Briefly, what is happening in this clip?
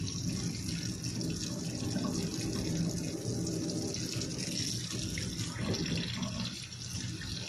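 Tap water running into a metal sink and splashing over the plastic parts of an electric HVLP paint sprayer as water-based paint is rinsed off them, with a few light knocks as the parts are handled.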